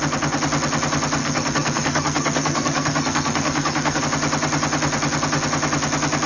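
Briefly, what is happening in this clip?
ASR-33 Teletype's paper tape reader clattering rapidly and steadily as it reads a punched tape, over the steady hum of the Teletype's motor.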